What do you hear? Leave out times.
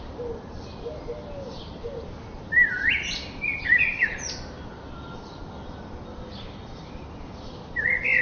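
Songbirds chirping and calling outdoors.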